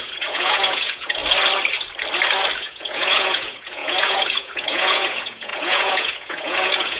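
GE top-load washing machine agitating a load of clothes in water. The agitator reverses about once a second, and each stroke brings a swish of water and a motor whine that rises and falls in pitch.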